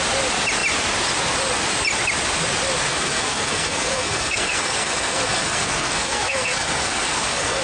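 Steady rush of water running over rocks, with short high animal chirps that come in quick pairs every second or two.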